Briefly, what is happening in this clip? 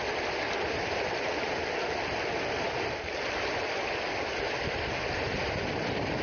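Shallow river running over stones: a steady rushing of flowing water.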